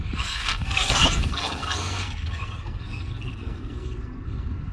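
Hosim 1:16 RC monster truck's brushed electric motor and gears whining in raspy bursts as it is throttled, loudest about a second in, then fading as the truck drives away.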